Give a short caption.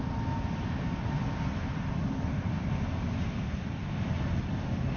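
Jet engines of taxiing airliners, a LATAM Airbus A320neo and a nearer Aerolíneas Argentinas Boeing 737 MAX, running with a steady engine roar.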